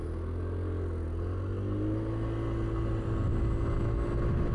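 150cc scooter engine pulling away from a stop and accelerating, its pitch rising a little and the sound growing steadily louder as it gathers speed, with rushing air building toward the end.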